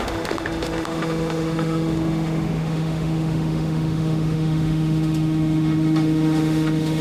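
Steady engine drone, a low hum with a few overtones that swells slightly about six seconds in. The last scattered claps of applause fade out in the first second.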